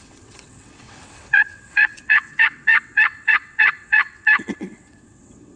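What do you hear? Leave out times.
Turkey call sounding hen turkey yelps, close and loud: two long runs of about a dozen evenly spaced yelps, with a short note and a quick cluster of faster notes between them.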